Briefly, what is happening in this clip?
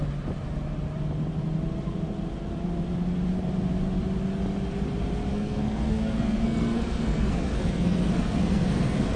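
2023 Honda Civic Type R's stock turbocharged 2.0-litre four-cylinder under hard acceleration on track, its pitch rising in several long runs broken by gear changes, over steady tyre and road noise.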